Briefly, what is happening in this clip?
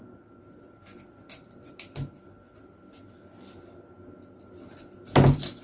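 Kitchen knife cutting and hollowing out the core of a halved pear over a cutting board: scattered small clicks and taps, with a few louder knocks, over a faint steady hum.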